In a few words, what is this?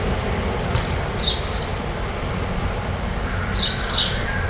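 ocean surf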